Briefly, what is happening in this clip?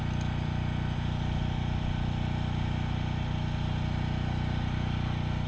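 An engine running steadily in a low, even drone.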